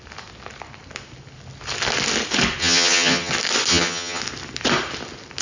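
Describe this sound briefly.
Hands squeezing and pressing a large mass of slime mixed with foam beads, giving irregular bursts of sticky crackling and sharp pops.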